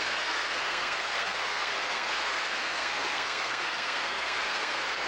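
Audience applauding steadily, a loud, even clapping for a guest who has just been introduced.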